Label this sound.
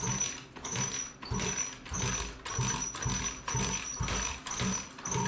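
dirt bike kickstarter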